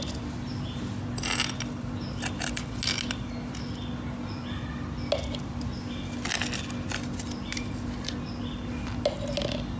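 A metal spoon scooping soil into a clear jar: scattered scrapes, and several sharp clinks of the spoon against the jar, over a steady low hum.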